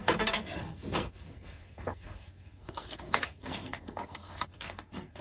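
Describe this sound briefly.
Hands working on top of a car engine.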